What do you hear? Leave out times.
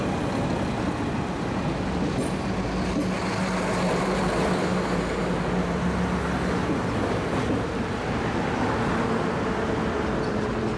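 A diesel railcar, the former Sanriku Railway 36-type, passes close with its engine running.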